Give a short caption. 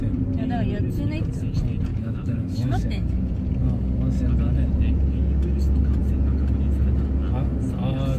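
Steady road and engine noise inside a moving car's cabin.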